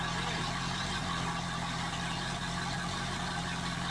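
Sterndrive boat engine running steadily out of the water on a stand, cooling water fed by hose through its freshly replaced impeller, after the boat had sat in long storage.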